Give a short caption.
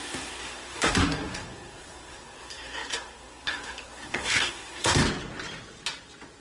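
A door that the wind keeps blowing open, banging shut.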